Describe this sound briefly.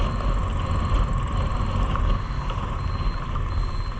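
Motorcycle riding on a wet road: the engine runs under a steady wind rumble on the microphone and tyre hiss.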